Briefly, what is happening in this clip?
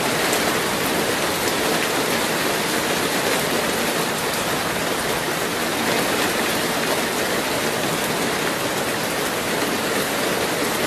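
Heavy rain falling steadily: a dense, even hiss of rain with fine patter of drops, unchanging in loudness.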